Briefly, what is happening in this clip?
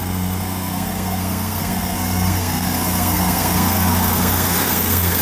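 Class 158 diesel multiple unit's underfloor diesel engines idling at the platform.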